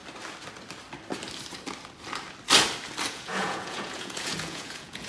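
Brown kraft paper wrapping being torn and crumpled by hand, with one loud, sharp rip about two and a half seconds in.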